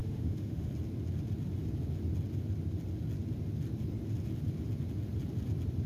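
Airliner cabin noise in flight: the steady low rumble of the jet engines and airflow heard inside the passenger cabin.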